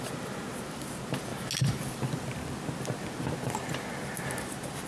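Hand tools clicking and clinking against a small metal clamp band on a scooter carburetor's rubber boot, with a louder cluster of clicks about two seconds in and a few lighter ones later.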